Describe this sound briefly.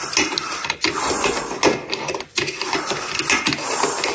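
Light metallic clicking of a spark plug socket and extension being turned by hand as a spark plug is threaded into a small Honda engine's cylinder head.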